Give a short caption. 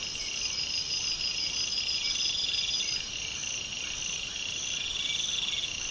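An owl hooting.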